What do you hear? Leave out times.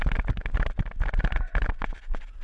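Airsoft gunfire.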